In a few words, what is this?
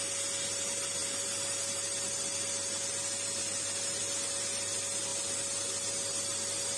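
sandblaster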